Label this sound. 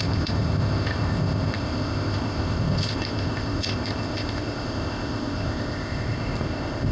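metal parts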